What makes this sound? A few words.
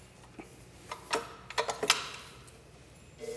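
stand mixer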